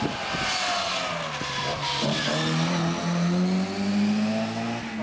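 Rally car engine running hard: its note falls over the first couple of seconds, then climbs steadily and dips briefly near the end, as at a gear change.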